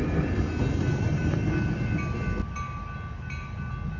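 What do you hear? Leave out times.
Railroad crossing bell ringing with repeated strikes while two Trinity Railway Express commuter trains pass through the crossing.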